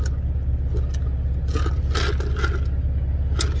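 Steady low hum of an idling car heard inside the cabin, with a few soft slurps and cup-and-ice rustles from sipping soda through a straw.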